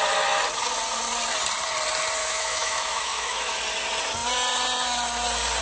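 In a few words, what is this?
blender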